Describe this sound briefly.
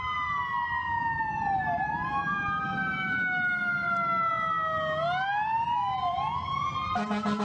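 Several fire engine sirens wailing together in overlapping rising and falling sweeps, with short bursts of fast yelping.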